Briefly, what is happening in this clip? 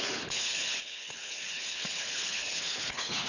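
Automatic turntable ultrasonic welding machine running.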